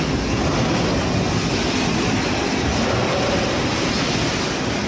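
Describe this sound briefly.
Heavy industrial machinery running at a hot forging press.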